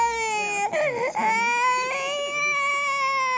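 A young girl crying loudly in long, high wails, with a short broken sob about half a second in, as a sample is taken from her for a medical test.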